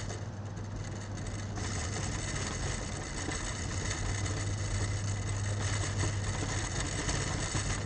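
Steady electrical or mechanical background hum with a hiss and faint high whine, stepping up in loudness about one and a half seconds in.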